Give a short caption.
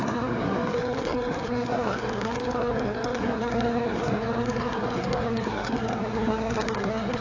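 Electric motor and propeller of a PopWing foam flying wing in flight, heard through the camera on board.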